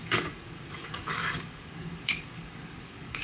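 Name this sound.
plastic container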